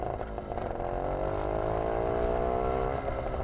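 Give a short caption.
Homemade go-kart's small engine, running cold, pulling away from idle and running under load.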